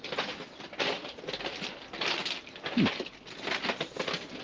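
Footsteps crunching on loose gravel railway ballast at a steady walking pace, with a pigeon cooing once about three seconds in.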